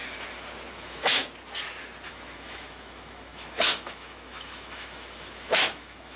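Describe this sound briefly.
A schoolmaster's cane striking boys' hands.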